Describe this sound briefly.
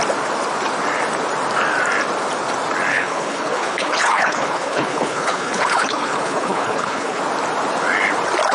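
Beach ambience: a steady wash of water under bird calls now and then.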